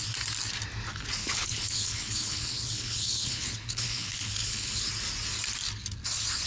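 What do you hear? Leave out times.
Aerosol spray paint hissing from a spray can in long strokes, stopping briefly several times between strokes.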